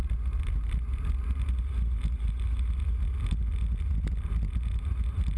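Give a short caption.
Wind buffeting a bike-mounted camera's microphone on a fast road-bike descent: a loud, steady low rumble, with a fainter hiss of tyres on wet asphalt.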